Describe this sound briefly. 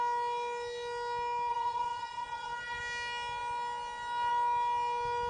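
Federal Signal 508-128 rotating electromechanical outdoor warning siren sounding a steady alert tone at a constant pitch.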